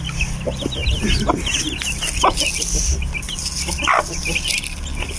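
A hen clucking among a brood of young chicks that peep rapidly and continuously, with one louder call about four seconds in.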